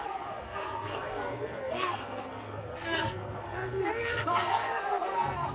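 Excited chatter of several people talking and shouting over one another, no single voice clear.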